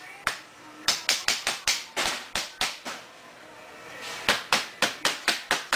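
Small wooden-handled mallet tapping along the aluminum frame of a plexiglass storm window: quick runs of sharp knocks, about four a second, with a pause near the middle and a faster run near the end.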